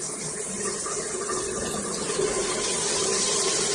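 Water spraying steadily from the body-spray jets of an Ello and Allo shower panel.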